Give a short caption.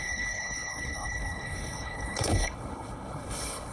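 Toyota Esquire's lights-left-on warning buzzer.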